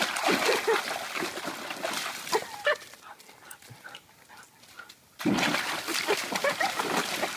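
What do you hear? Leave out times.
Siberian husky puppy splashing through the water of a plastic kiddie pool, in two bouts.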